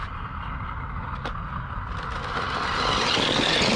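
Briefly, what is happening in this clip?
Battery-powered toy RC monster truck driving down a concrete skatepark ramp.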